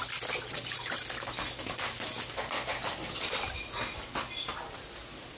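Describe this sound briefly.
Water splashing and sloshing in a plastic tub as hands scoop it over a wet shih tzu puppy, with irregular splashes throughout. A hose pipe runs water into the tub.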